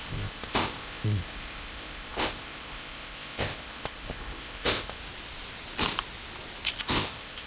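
A hiker breathing hard close to the microphone while climbing a mountain trail, about one breath every second or so.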